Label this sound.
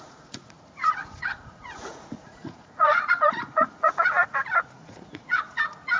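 turkey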